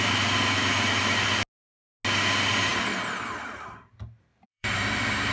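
Food processor motor running at full speed, mixing pancake batter lightly in short runs. About two and a half seconds in it is switched off and spins down with a falling whine, then starts again near the end.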